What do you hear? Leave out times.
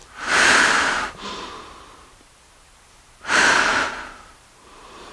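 Heavy breathing through a full-face rubber gas mask.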